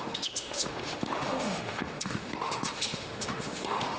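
Scattered sharp knocks of tennis balls bouncing on an indoor hard court, roughly one a second, over a low crowd murmur in a large arena.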